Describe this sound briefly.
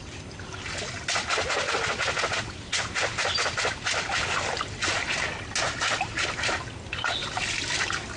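Water splashing and pouring as a bamboo cage fish trap is hauled up through shallow stream water.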